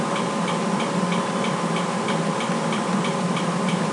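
Steady, even ticking, about three ticks a second, over a faint steady hum in a quiet room.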